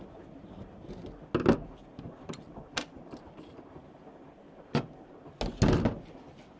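Scattered clicks and knocks of parts and tools being handled. There is a louder knock about a second in and a short cluster of knocks, the loudest, about five and a half seconds in.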